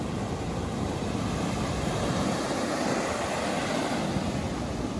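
Surf breaking on a beach and wind buffeting the microphone, a steady rushing noise.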